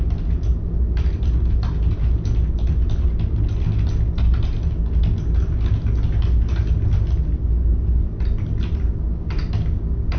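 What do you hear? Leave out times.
Irregular light clicking of typing on a computer keyboard, over a steady low hum.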